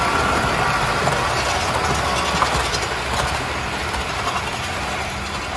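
HO-scale model trains running on a layout: a steady rolling rumble of wheels on the rails and small motors, with a few light clicks as cars pass over the track.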